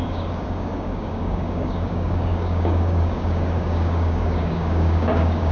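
Dassault Falcon 20 business jet flying overhead at height: a steady, low rumble of its jet engines, which drops away abruptly near the end.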